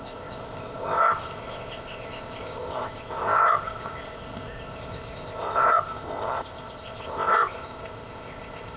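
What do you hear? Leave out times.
Canada geese honking.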